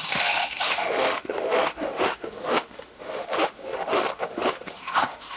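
Close-miked crunching of freezer frost being chewed, a rapid, irregular crackle, with a spoon scraping through the frost in the bowl.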